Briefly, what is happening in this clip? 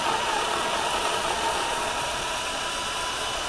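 Power ratchet spinning steadily with a whining hiss, backing out a T30 Torx mounting bolt of a radiator fan.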